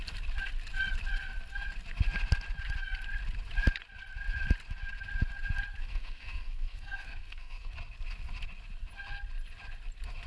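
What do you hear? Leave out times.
Mountain bike running fast down a rocky, loose mountain path: wind rumble on the handlebar camera's microphone and the constant rattle of tyres, frame and chain over stones, with a few harder knocks from rocks. A pitched squeal comes and goes over it.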